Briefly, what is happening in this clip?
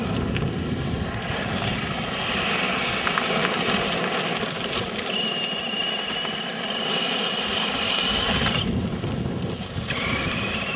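Remote-controlled model monster truck driving over gravel: its motor gives a high thin whine over a steady crunching rush of the tyres.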